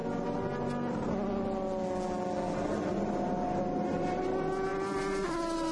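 Ferrari 550 Maranello GT race car's V12 engine running at speed as the car drives past. Its note sinks slowly, then drops sharply about five and a half seconds in as the car goes by.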